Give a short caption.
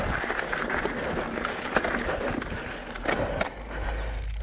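Mountain bike riding fast down a dry dirt and gravel trail: knobby tyres rolling and crunching over the ground, with frequent sharp clacks and rattles as the bike hits stones.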